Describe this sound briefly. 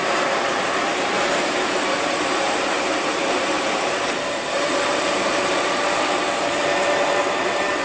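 Bokö milling machine running under power, a steady mechanical whine and hum with several steady tones.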